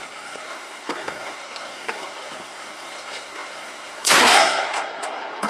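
A single 12-gauge shotgun shot from a CZ 1012 semi-automatic firing buckshot, about four seconds in, its report dying away over about half a second.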